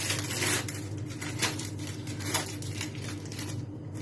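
Soft rustling and a few light scrapes from hands handling cheese slices and baking paper on a metal tray, roughly once a second, over a steady low hum.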